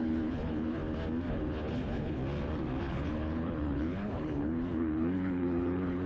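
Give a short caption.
Husqvarna FC350 motocross bike's four-stroke single-cylinder engine running hard under racing throttle, its pitch repeatedly rising and falling as the rider opens and shuts the throttle.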